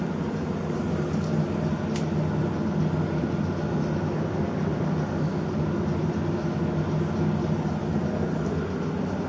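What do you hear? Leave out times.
Steady mechanical hum.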